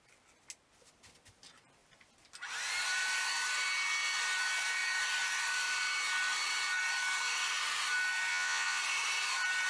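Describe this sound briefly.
Hand-held hair dryer blowing wet acrylic paint across a pour.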